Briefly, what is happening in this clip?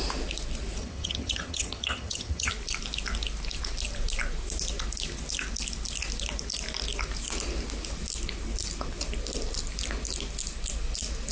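Oiled hands rubbing and pressing together close to the microphone in an ASMR face massage, making a rapid, continuous stream of sticky clicks.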